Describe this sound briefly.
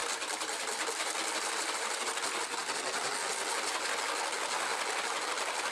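Wire balloon whisk beating raw eggs in a stainless steel bowl, the wires clattering and scraping against the metal in a fast, steady rhythm.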